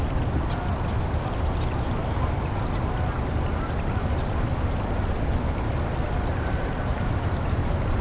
Soundscapes > Nature
morning geese - black river - 01.18.26
Canada geese fly overhead near the black river in the morning. Littlerock, Washington Recorded with Zoom H6 XY mic